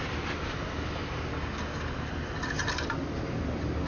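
The 2015 Subaru WRX's oil dipstick is wiped and slid back into its tube, with a short burst of metallic clicks and scraping about three seconds in. A steady low hum runs underneath.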